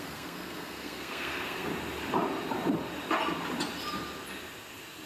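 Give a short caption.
Steady rumble of an overhead crane running, with sharp metal clanks as a lifting magnet is set on and handled against steel channel sections.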